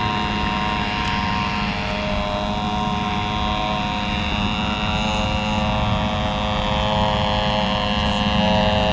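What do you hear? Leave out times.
Radio-control model aircraft's motor and propeller heard in flight from a distance as a steady, many-toned drone; the plane is fitted with an undersized propeller.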